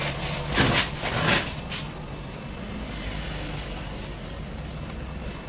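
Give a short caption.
Road traffic passing.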